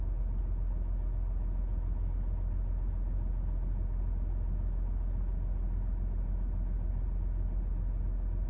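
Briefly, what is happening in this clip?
Fire engine's diesel engine running, heard from inside the cab.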